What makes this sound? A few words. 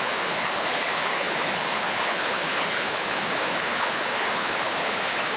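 stream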